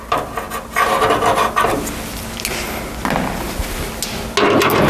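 Hand-tool work on the stock hood latch under a raised car hood: scraping and rubbing with a few sharp clicks, the scraping getting louder near the end.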